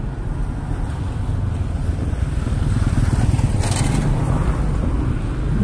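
A small car's engine and tyres approaching along a narrow street, growing louder toward the end, over a low rumble of wind on the microphone. There is a brief hiss about three and a half seconds in.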